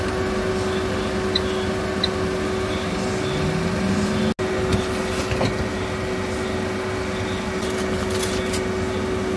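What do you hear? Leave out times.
Steady electric fan hum with one constant tone from a kitchen appliance, with metal tongs clicking and scraping against aluminium foil in an air-fryer basket.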